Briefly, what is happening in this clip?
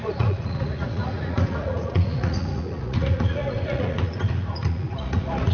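Basketballs bouncing on a gym's hardwood floor, many sharp bounces in a large hall.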